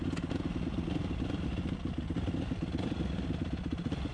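Yamaha dirt bike engine idling steadily, a fast, even putter of firing pulses with no revving.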